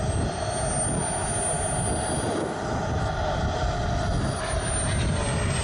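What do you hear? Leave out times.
Model jet's small turbine engine running with a loud, high whine and rushing exhaust. The whine slowly rises and falls in pitch.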